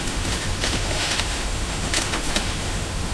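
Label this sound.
tree climbing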